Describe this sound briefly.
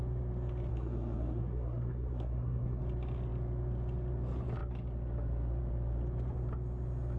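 Kubota KX057-4 excavator's diesel engine running at a steady speed while the tiltrotator bucket works the topsoil, with a few faint knocks along the way.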